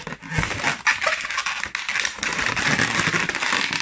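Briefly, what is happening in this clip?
Long latex modelling balloons rubbing against each other and the hands as they are twisted and folded: a dense, continuous crackling rub with many short scrapes.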